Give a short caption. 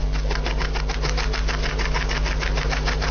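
Felting needle stabbing again and again into a small piece of wool, a fast, even run of faint soft pricks, with three sharper clicks along the way. A faint steady hum lies underneath.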